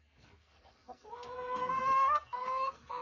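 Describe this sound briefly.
Brown hens calling.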